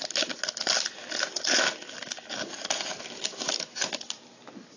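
Foil wrapper of a 2017 Panini Select football card pack crinkling as it is torn open by hand and the stack of cards slid out, a quick run of sharp crackles and clicks that dies away after about four seconds.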